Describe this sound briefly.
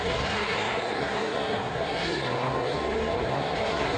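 Twin turboprop engines of a Saab 340 running at low taxi power, a steady propeller drone with even low tones, as the aircraft rolls onto the runway to line up.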